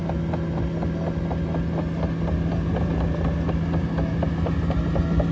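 Caterpillar AP655F tracked asphalt paver running: a steady diesel engine hum, with a quick, uneven series of short metallic clicks and squeaks from the machine, a few a second.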